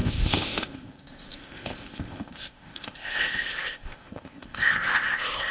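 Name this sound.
fishing reel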